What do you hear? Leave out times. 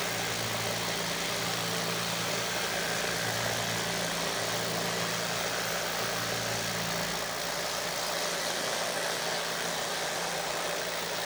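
Open-top vibratory rock tumbler running loaded with agates, pre-polish grit and water.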